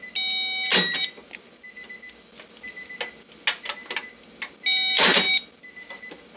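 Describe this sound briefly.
Irregular clicks and taps of hands working on the power door lock wiring inside an open car door.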